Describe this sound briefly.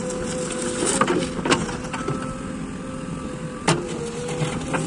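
JCB backhoe loader's diesel engine running under load, its pitch wavering, while the backhoe bucket scrapes through rocky soil with scattered knocks of stone.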